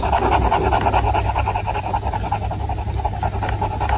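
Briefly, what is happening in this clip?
Fineliner's fine tip scratching faintly on paper in quick, repeated colouring strokes.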